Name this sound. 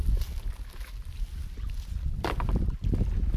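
kneading bait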